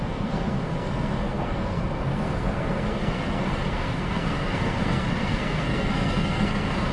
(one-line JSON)
{"title": "ferry Helsinki-Tallin, windy", "date": "2017-10-16 13:20:00", "description": "little storm overboard, 7 deck", "latitude": "59.79", "longitude": "24.84", "timezone": "Europe/Tallinn"}